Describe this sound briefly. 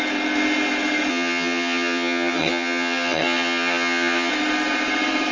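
Electric meat grinder's motor running with a steady hum while it pushes ground venison through the stuffing tube into a sausage casing.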